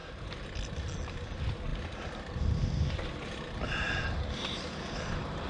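Bicycle tyres rolling over cracked asphalt at speed, with wind rumbling on the microphone. A short higher tone sounds about four seconds in.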